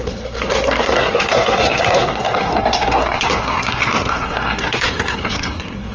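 A creamy nut drink poured from a pitcher into a glass jar over ice: the ice cubes click and crackle many times while the liquid runs in, and the pouring tone rises a little as the jar fills.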